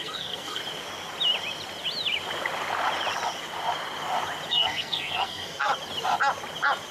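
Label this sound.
goose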